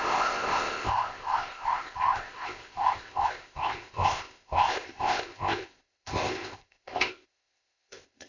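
Motor-driven Merritt sewing machine stitching a zipper onto denim. It runs for about six seconds with a pulsing beat of two to three a second, then stops. A few clicks and knocks follow as the work is handled.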